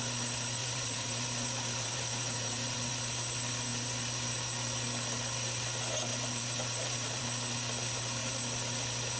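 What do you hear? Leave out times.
Atlas 618 bench lathe's motor and belt drive running steadily while a brass oil cup is parted off hex stock.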